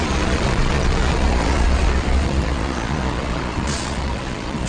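Street traffic: a motor vehicle's engine rumbling close by, loudest about a second or two in, over the general hum of the road, with two short hisses near the end.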